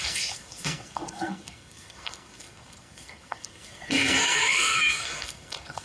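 Pug licking the smooth side of a bathtub: scattered wet smacking and slurping clicks of tongue against the tub. About three and a half seconds in comes a louder, breathy burst lasting about a second.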